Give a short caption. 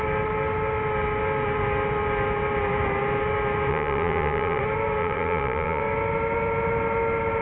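DJI FPV drone's motors and propellers whining steadily in flight.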